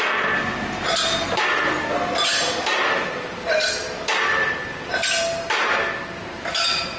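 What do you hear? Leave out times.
Steel gas cylinders and fill-manifold fittings clinking and clanking as they are handled.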